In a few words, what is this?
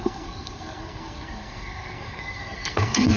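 water splash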